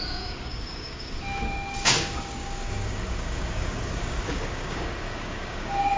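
Bombardier T-1 subway train standing at a station platform with its equipment humming steadily. A single sharp knock comes about two seconds in, and near the end a steady chime tone begins.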